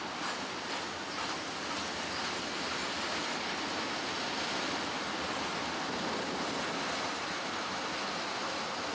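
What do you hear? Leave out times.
Covered sliding-wall freight wagons of a passing freight train rolling by close at hand: a loud, steady rumble and rattle of wheels on rail.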